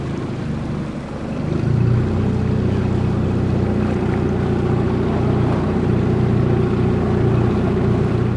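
Boat's outboard motor running steadily, growing louder about one and a half seconds in and breaking off near the end.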